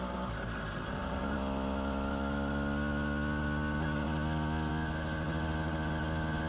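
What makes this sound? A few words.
bicycle engine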